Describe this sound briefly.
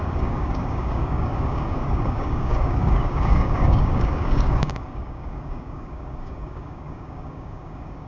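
Steady road and tyre noise from a moving car.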